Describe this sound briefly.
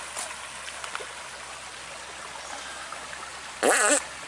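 Steady rush of a shallow stream over stones.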